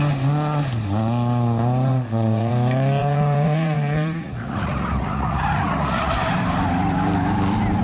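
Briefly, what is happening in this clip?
Rally cars' engines, among them Subaru Impreza flat-fours, revving hard. The pitch climbs and drops again and again through gear changes and throttle lifts as the cars slide through corners.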